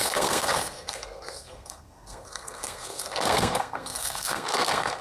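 Several bursts of rustling and crinkling with quiet gaps between, the loudest a sharp one about three and a half seconds in.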